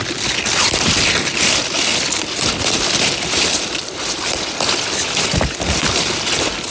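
Rustling and crinkling that starts abruptly, with sharp snaps scattered irregularly through it, the loudest about half a second in.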